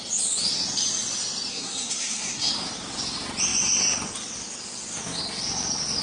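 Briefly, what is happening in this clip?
A flock of Gouldian finches calling in a cage: many short, high chirps that overlap and come in bursts.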